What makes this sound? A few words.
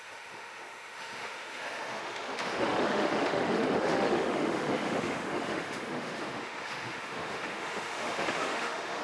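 mountain bike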